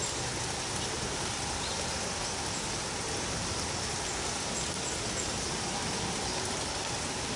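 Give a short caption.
Light rain pattering steadily on an umbrella, with a few louder single drops now and then.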